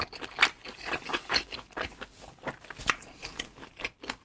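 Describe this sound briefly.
A man slurping thick jajangmyeon noodles in black bean sauce.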